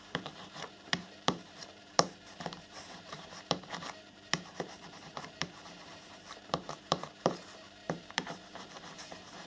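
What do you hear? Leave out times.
Soldering iron tip scraping and tapping across copper-clad circuit-board ties as they are tinned with solder.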